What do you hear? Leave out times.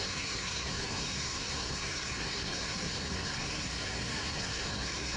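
Handheld fidget spinner whirring steadily on its bearing.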